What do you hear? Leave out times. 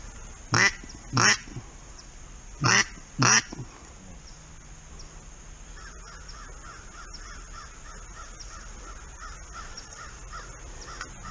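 Duck call blown in the blind.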